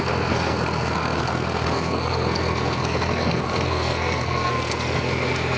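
A tractor engine idling steadily, an even low running hum with no change in pace.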